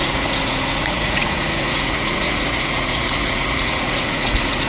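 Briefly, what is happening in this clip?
Steady hum of an electric pump running, with water bubbling and small splashes from koi crowded in a basin.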